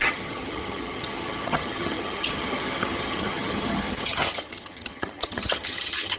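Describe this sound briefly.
Lid of a glass jam jar being twisted and pulled off.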